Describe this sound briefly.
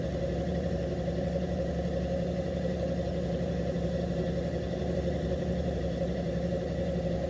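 Fishing boat's engine running steadily: a constant low drone with a steady hum, unchanging throughout.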